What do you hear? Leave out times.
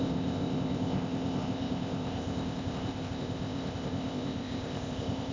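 Churros extruding machine running with its dough feed on: a steady motor hum as the screw augers push the dough toward the forming head.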